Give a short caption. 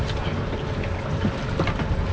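Small boat with a Mercury outboard.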